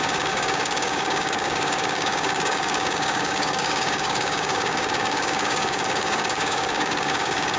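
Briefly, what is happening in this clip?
Super 8 film projector running: a steady mechanical whir with a constant mid-pitched tone, unchanging throughout.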